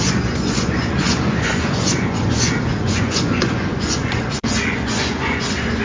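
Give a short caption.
A kitchen knife shaving thin strips off a peeled green papaya.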